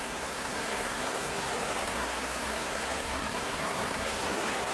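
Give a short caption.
Heavy rain falling steadily on a lake's surface and a wet paved bank, an even hiss of drops.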